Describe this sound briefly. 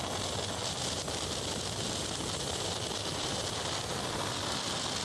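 Motorcycle engine running at a steady riding speed, mixed with constant wind rush on the microphone.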